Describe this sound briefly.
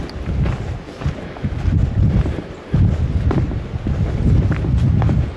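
Footsteps on a dirt footpath, with low gusty rumbling from wind on the microphone and a few sharp clicks along the way.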